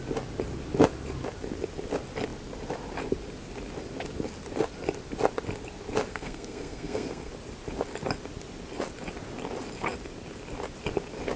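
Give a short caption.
Close-miked chewing of pork belly gimbap: rice and pork belly rolled in seaweed with lettuce and pickled radish. It comes as irregular crunchy, wet clicks.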